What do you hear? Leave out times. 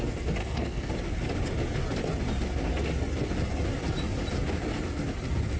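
Heavy earthmoving machinery working.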